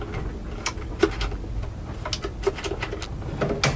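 Wooden drawer boxes set onto metal drawer slides and pushed into a nightstand: a scattering of light clicks and clacks, about eight in all.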